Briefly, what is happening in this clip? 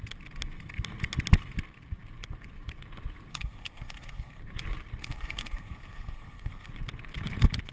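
Mountain bike riding over rocky dirt singletrack: a steady rolling rattle from the tyres and bike, broken by sharp knocks as it hits bumps.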